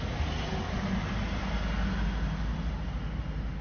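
Low, steady rumble of nearby road traffic, a little louder around the middle.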